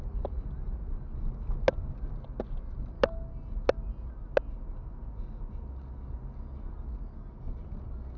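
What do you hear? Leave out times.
Car driving, heard from inside the cabin: a steady low engine and road rumble.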